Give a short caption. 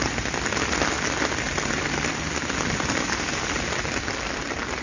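Heavy downpour: rain falling in a steady, even hiss.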